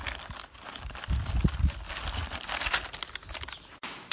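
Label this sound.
bag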